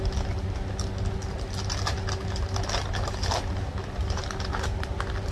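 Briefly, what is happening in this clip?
Light, scattered crinkles, taps and clicks from a plastic bag of shredded cheese being handled and cheese sprinkled over a spaghetti layer in a baking pan.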